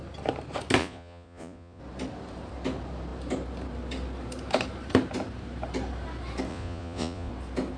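Light, irregular clicks and taps, about one or two a second, of a meter's test probes touching solder joints on a CRT TV's circuit board and the analog meter being handled during in-circuit capacitor checks. A steady low hum runs underneath.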